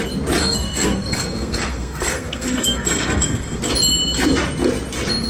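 Hand-milking a Holstein Friesian cow: jets of milk squirting from the teats into a steel pail, in an even rhythm of about two squirts a second.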